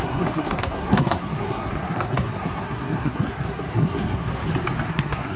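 Miniature steam train running, heard from a passenger carriage: a steady low rumble of the wheels on the track, with irregular sharp clicks.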